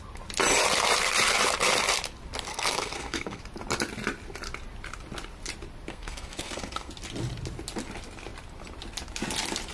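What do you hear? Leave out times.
Handling noise from a jelly handbag being opened and shown: scattered light taps and rustles.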